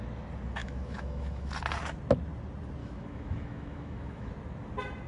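Phone held against window glass: a steady low outdoor rumble of passing traffic and handling noise, a few scrapes, and one sharp knock about two seconds in as the phone strikes the glass. A brief toot, like a car horn, comes near the end.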